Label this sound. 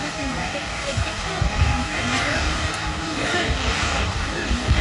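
wind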